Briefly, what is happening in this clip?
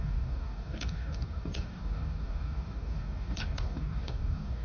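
About six scattered, sharp clicks from a computer mouse and keyboard, over a faint steady low hum.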